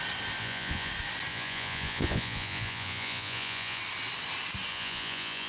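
The three jet engines of the Shockwave jet truck running, a steady rushing whine whose pitch rises slowly throughout. Two short thumps come about one and two seconds in.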